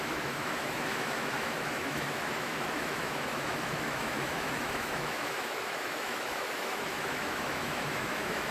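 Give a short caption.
River water rushing past the boulder in a steady, even wash of noise.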